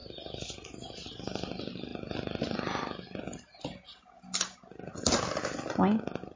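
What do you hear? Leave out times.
Wrapping paper and tape crinkling and a cardboard gift box being handled as it is unwrapped: scattered small crackles and clicks.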